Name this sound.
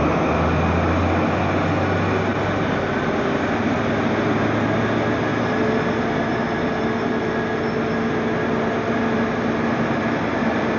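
diesel train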